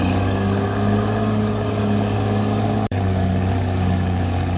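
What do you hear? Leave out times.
CAT D6R XL bulldozer's diesel engine working under load, with a regular pulsing in its note.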